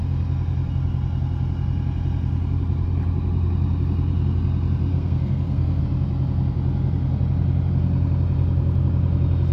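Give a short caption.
Backhoe loader's diesel engine running steadily at low revs, holding a suspended concrete ring on its arm.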